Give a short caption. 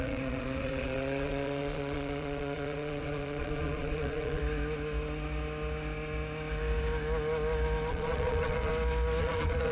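Motorcycle engine pulling under acceleration.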